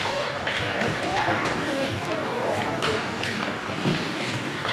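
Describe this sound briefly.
Ice hockey game: overlapping shouts and chatter from spectators, with sharp clacks of sticks and puck on the ice throughout.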